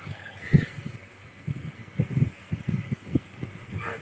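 Irregular low, dull thumps and knocks, the loudest just before the one-second mark. A brief high-pitched child's vocal sound comes in the first second.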